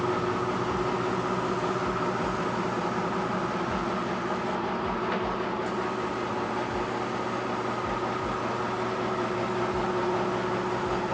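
Steady mechanical drone, several held tones with a hiss over them, unchanging throughout.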